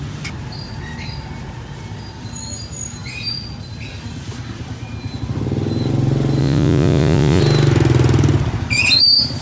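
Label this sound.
knife scraping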